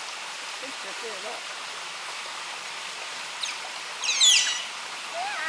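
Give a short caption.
Steady hiss of running water in a forest stream.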